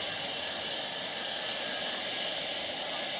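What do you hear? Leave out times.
Model helicopter's small gas turbine running steadily on the ground, a loud, even jet hiss with the main rotor turning slowly.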